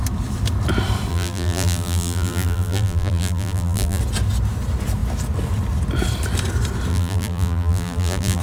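Hands handling wiring and plastic trim behind a minivan's glovebox: scattered small clicks, scrapes and rustles of wire and connectors, over a steady low rumble.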